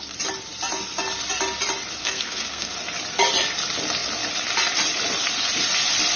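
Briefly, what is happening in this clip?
Chopped tomatoes and ginger sizzling in hot oil with fried potatoes in a steel kadai, a metal spatula scraping and knocking against the pan as it stirs.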